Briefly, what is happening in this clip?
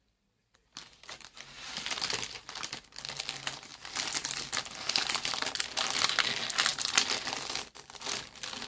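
Plastic packaging crinkling and rustling as it is handled by hand.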